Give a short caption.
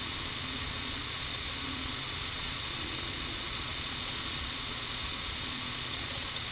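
Steady background hiss with a thin high whine and a low hum underneath: the recording's electrical and microphone noise, with no other sound.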